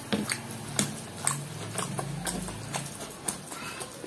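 Close-up chewing of a mouthful of rice and butter chicken gravy, with irregular wet mouth clicks and lip smacks and a brief low hum in the middle.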